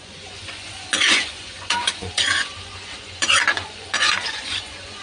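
A metal spoon stirring chickpeas in a metal pan as they fry with spices, giving about seven short scraping strokes spaced half a second to a second apart.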